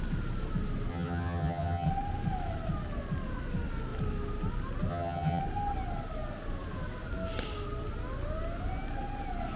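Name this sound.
siren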